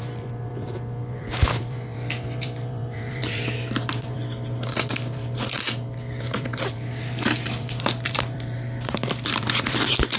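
A USPS cardboard shipping box sealed with clear packing tape being torn open by hand: irregular tearing, crinkling and scraping of tape and cardboard, over a low steady hum.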